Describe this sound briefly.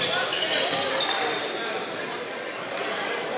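Basketball gym during a free throw: a basketball bouncing on the hardwood floor, with voices of players and spectators in the hall.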